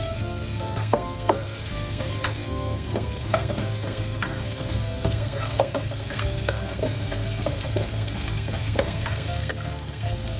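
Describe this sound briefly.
Oil sizzling as shallots, ginger and the white parts of spring onion are stir-fried in a nonstick wok, with a spatula scraping and knocking against the pan many times.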